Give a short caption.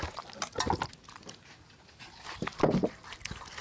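Wet squelching and slapping of raw whole chickens being rubbed with marinade by hand on a steel tray, with a few sharper knocks as the birds are lifted and set back down.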